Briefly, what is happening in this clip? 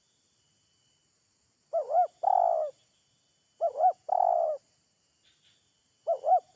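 Spotted dove cooing.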